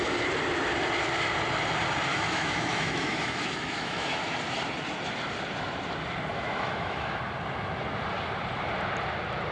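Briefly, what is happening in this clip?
Boeing 737-800's CFM56-7B turbofan engines on final approach.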